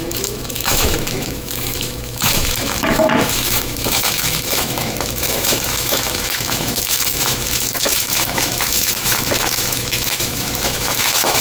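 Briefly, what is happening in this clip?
Plastic packaging and bubble wrap crinkling and rustling as hands work it open, with many small irregular crackles and a few louder handling bursts.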